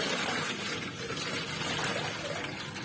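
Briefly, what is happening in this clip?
Water pouring and sloshing in a plastic tub.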